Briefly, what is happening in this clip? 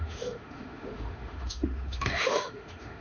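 Close-miked eating sounds.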